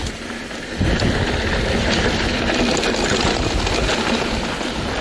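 Mountain bike riding down a dry, rough dirt trail: tyres rolling over loose dirt and rocks and the bike rattling, with wind rushing over the microphone. It gets louder about a second in.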